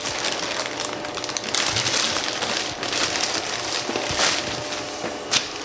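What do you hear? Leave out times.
Black plastic poly mailer bag crinkling and crackling as it is torn open and a boxed kit is pulled out of it.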